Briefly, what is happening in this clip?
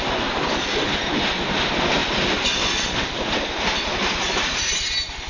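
Coal hopper cars of a long freight train rolling past close by: a steady rumble and clatter of steel wheels over the rails, with clicks at the rail joints and now and then a high squeal from the wheels.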